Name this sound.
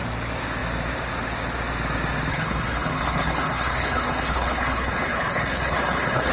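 truck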